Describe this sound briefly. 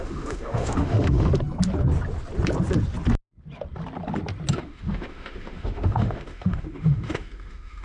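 Indistinct voices of people on a fishing boat's deck over the noise of the boat on the water.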